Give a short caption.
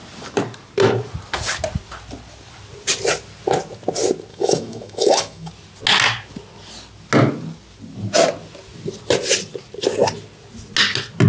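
Close-miked handling of plastic product containers on a barber's counter: a string of clicks, taps and knocks as jars and lids are picked up, opened and set down.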